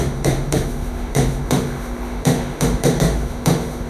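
Marker tip tapping and scratching on a writing board as a word is written: a string of light, irregular ticks, about three or four a second.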